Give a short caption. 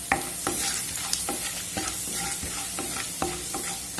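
Tempering of dals, cumin and dried red chillies sizzling in hot oil in a non-stick kadai.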